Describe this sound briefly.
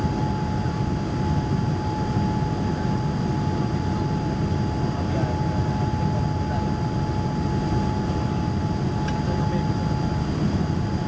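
Steady cabin roar inside a Boeing 787-8 airliner climbing after takeoff: jet engine and airflow noise heard over the wing, with a steady whining tone above it.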